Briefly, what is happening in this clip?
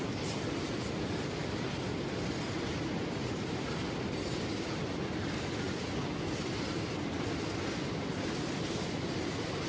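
Class 66 diesel locomotive 66152 passing under power.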